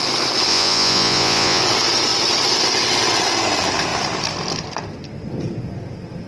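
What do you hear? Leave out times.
A 12-volt electric winch running, a steady mechanical whine of its motor and gears that eases slightly.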